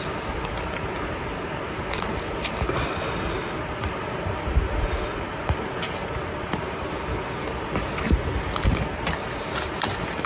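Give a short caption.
Clear plastic card sleeves rustling and crinkling as photocards are slid into them, with many small crisp clicks and scrapes scattered through, over a faint steady hiss.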